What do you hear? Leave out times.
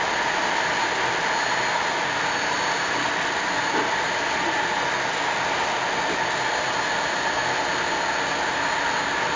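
Steady rolling noise of an InterCity train heard from inside its last carriage, the wheels running on the rails at speed, with a few faint steady tones.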